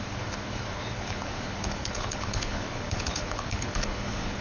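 Computer keyboard typing: two short runs of quick keystrokes, starting about two seconds in.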